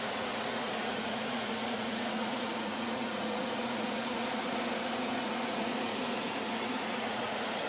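Steady whirring hum of the powered-up electrical cabinet of a Fryer CNC lathe, with its spindle drive and control PC switched on, holding a constant low tone with an even hiss over it.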